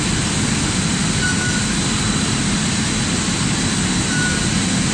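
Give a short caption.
Copper wire stranding machinery running steadily in a cable factory: an even mechanical din with a constant hum and a thin high whine.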